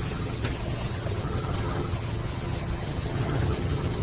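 Steady chorus of insects in the woods, a constant high-pitched buzz that holds without a break.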